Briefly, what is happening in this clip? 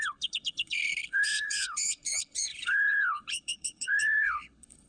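Asian pied starling calling: bursts of rapid, clicky chatter and trills.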